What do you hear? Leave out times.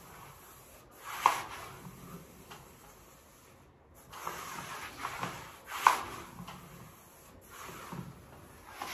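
Irregular rubbing and wiping strokes against a papered wall, with a few sharper, louder scrapes among them.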